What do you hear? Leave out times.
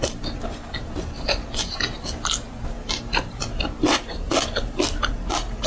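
Close-miked chewing and crunching of fried dried anchovies (dilis) eaten with rice by hand, with many sharp, irregular crunches and wet mouth clicks.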